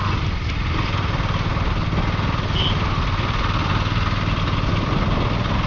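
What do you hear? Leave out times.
A vehicle on the move: an engine running steadily under heavy low rumble, its pitch drifting slowly up and down.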